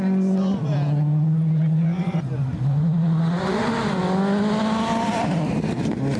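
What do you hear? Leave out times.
World Rally Car engines, turbocharged 2.0-litre four-cylinders, revving hard as the cars pass on a gravel stage, the pitch climbing and dropping with each gear change.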